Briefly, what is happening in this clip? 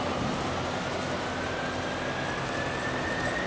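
Jet airliner engines running steadily.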